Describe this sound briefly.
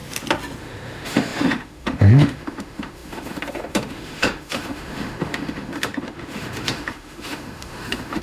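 Scattered plastic clicks and taps as the plastic casing of an Epson EcoTank L3266 printer is handled and pried at while someone works at lifting off its top section.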